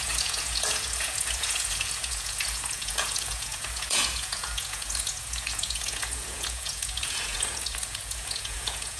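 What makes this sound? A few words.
frying food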